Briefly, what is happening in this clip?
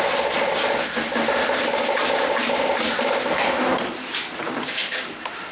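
A paintbrush being worked in a sink.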